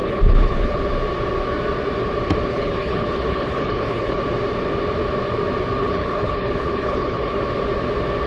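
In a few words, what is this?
machine hum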